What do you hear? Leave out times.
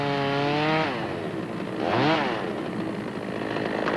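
Two-stroke chainsaw running, its pitch rising and falling as it revs.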